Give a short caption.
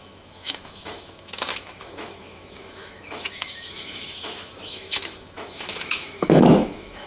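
Handling sounds from working a foam boot onto a soldering iron handpiece: scattered light clicks and small squeaks of foam and plastic.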